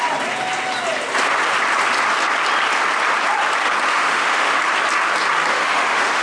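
Audience applauding after a piano performance, the clapping growing louder about one and a half seconds in and then holding steady.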